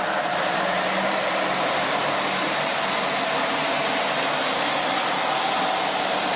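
1959 Voest engine lathe running steadily in high gear, its variable speed pulley drive turning on newly fitted, cut-down belts: an even mechanical whirr with a faint hum.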